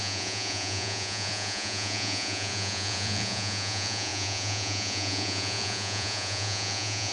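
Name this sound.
car polisher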